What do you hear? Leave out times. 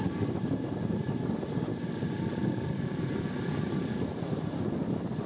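Apollo 125cc pit bike's single-cylinder four-stroke engine running under way.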